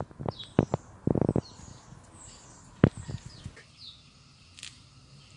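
A parrot's beak tapping and nibbling on the camera at very close range: a quick run of sharp taps with a short rattle about a second in. The taps stop near the middle, leaving faint bird chirps.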